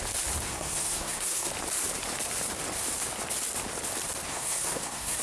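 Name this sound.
footsteps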